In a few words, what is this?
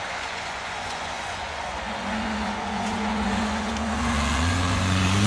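dune buggy engine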